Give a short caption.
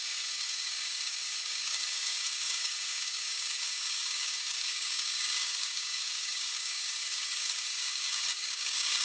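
Scattered knocks and clicks as the lathe's tool rest is handled.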